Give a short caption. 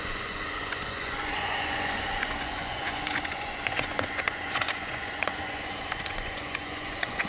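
Electric heat gun running with a steady blower hum and several constant tones, used to warm protective film as it is peeled off car paint.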